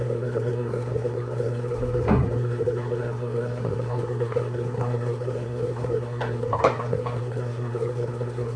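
Knocks and clatters of things handled at a bathroom sink during tooth brushing, over a steady low hum. The biggest is a thump about two seconds in, and there is a sharp clack or two near seven seconds.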